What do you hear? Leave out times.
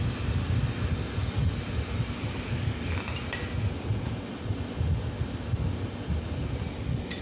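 Glassworking torch flame running with a steady low rush and hiss.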